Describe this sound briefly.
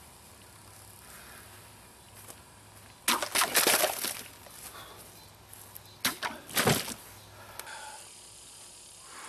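Knife blades slashing through water-filled plastic bottles.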